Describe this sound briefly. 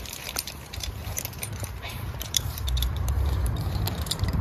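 Metal rope-access hardware being handled as a rope is tensioned: scattered light clicks of carabiners and rope-grab devices.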